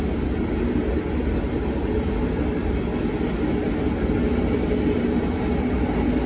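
Freight train cars rolling past at a steady speed: a continuous rumble of steel wheels on the rails.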